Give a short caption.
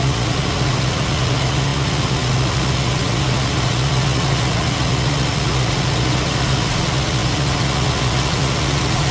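Helicopter in flight: a loud, steady drone of engine and rotor with a strong low hum beneath a rushing noise.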